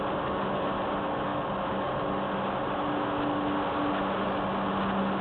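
Rushing wind on the microphone of a camera riding on a small RC flying wing in flight, with the steady hum of its electric motor and propeller underneath.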